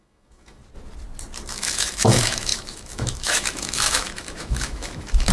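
A Topps Chrome baseball card pack's foil wrapper being torn open and crinkled by hand, starting about half a second in, with uneven crackling rustles and a few louder tears.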